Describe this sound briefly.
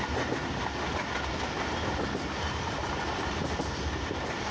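Subak Raftar Express railcar running along the track, a steady train noise.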